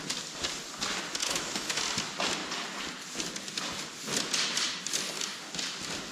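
Footsteps and irregular taps and thuds on a wooden floor, over a steady rustling hiss.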